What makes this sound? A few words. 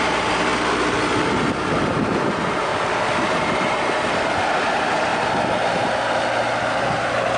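skid steer engine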